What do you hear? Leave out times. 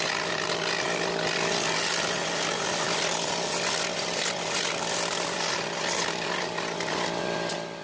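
A steady machine hum from a running motor.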